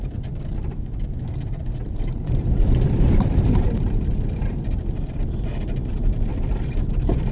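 Car driving on a gravel road, heard from inside the cabin: a steady low rumble of tyres and engine that grows louder about two and a half seconds in, with one brief click near the middle.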